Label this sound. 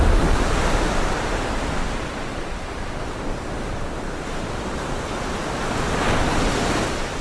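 waves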